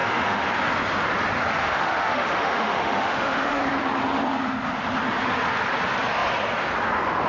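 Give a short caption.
Steady outdoor road traffic noise from passing cars, with wind on the microphone and low engine hums that swell and fade a few times.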